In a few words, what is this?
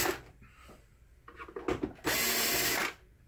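power drill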